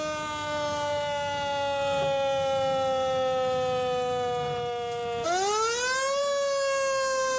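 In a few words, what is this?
fire engine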